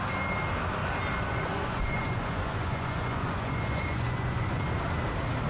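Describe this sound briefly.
Road traffic noise.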